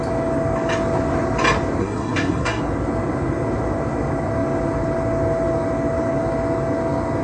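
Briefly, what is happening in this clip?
Electric train running on the track, heard from inside the driver's cab: a steady running noise with a constant hum and a few sharp clicks.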